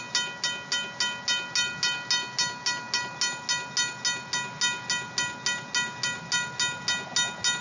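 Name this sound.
crossing bell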